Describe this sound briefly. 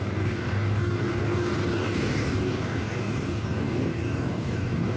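Steady engine and road noise heard from a vehicle following a passenger bus on a rough road.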